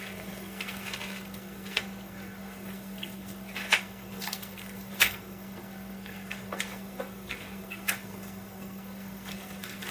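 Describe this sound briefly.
Plastic bags crinkling and packing rustling as items are handled and lifted out of a cardboard box.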